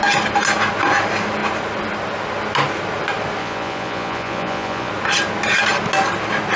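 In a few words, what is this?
spoon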